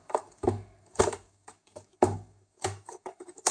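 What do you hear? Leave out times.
Handling noise from a Panasonic Toughbook CF-18 laptop's rugged case as it is turned over and shifted about on a work mat: a series of irregular clicks and knocks, some with a dull thud.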